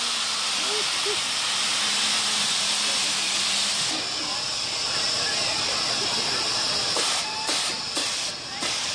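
Loud hiss of compressed air from a helicopter-style amusement ride's air system, coming on suddenly and holding steady with a faint hum for about five seconds. From about seven seconds in it goes on in short sputtering pulses.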